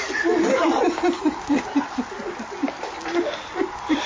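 A person's voice making a quick run of short, repeated sounds, about four or five a second, loudest about a second in.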